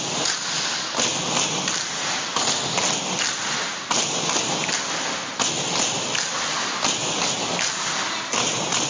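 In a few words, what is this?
tinikling poles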